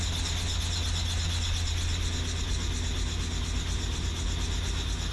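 Robinson R44 helicopter running, heard from inside its doorless cabin: a steady low drone from engine and rotor with a fast, even beat from the blades, mixed with rushing air noise.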